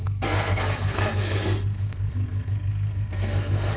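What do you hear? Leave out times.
Snow shovel scraping through snow in three long pushes, over a steady low drone.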